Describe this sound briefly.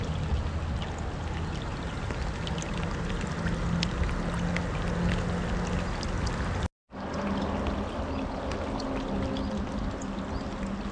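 Steady rain falling, with single drops ticking sharply close by. After a cut a low steady hum runs under the rain.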